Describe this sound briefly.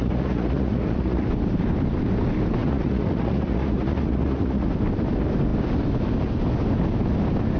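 Steady wind noise on the microphone over the low, even rumble of a moving train.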